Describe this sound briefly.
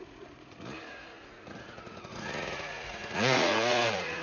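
Motocross dirt bike engine being revved.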